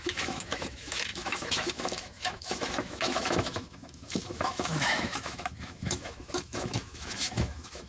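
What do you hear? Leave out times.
Irregular clicks, taps and rustling as a plastic wiring-harness plug, the resistor-module cable, is worked loose from a golf cart's Danaher motor controller, with the wires around it being handled.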